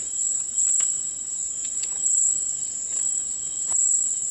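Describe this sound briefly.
Night insects shrilling steadily at a high pitch.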